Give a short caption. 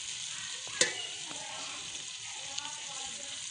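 Vegetable curry sizzling in an aluminium pot over a wood fire, a metal ladle stirring it and clinking against the pot several times.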